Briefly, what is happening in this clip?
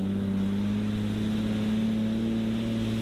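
A four-wheel-drive ute's engine driving through a shallow river crossing.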